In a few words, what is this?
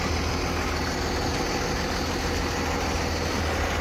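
bus engine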